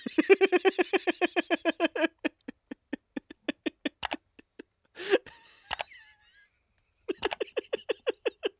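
Two people laughing hard in long runs of quick ha-ha pulses, about five a second at first and spacing out later. A sharp gasp for breath breaks the laughter about five and a half seconds in.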